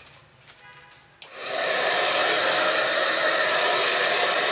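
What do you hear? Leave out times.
Hand-held hair dryer blowing hair, a steady loud rush of air.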